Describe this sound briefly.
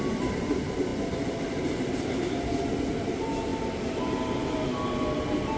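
JR 205 series electric commuter train pulling into the platform and slowing as it passes, with continuous rumble from its wheels and motors on the rails.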